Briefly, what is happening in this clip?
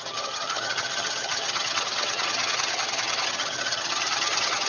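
Sewing machine stitching a straight seam line along the edge of a fabric pocket. A few light clicks come first.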